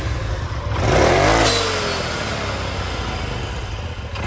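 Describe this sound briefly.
Polaris RZR's turbocharged twin-cylinder engine revved in neutral in about six throttle blips.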